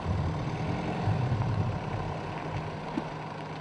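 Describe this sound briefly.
Mercedes-Benz GLK 250 BlueTEC's four-cylinder diesel engine working the SUV slowly over rough dirt off-road, its revs rising and falling several times.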